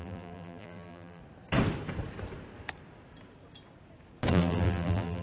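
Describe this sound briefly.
Aerial firework shells bursting one after another, each bang trailing off in a long fading echo. A few spaced-out bursts come first.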